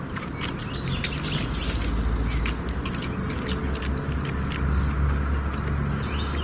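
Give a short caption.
Small birds chirping at a seed-strewn wooden bench.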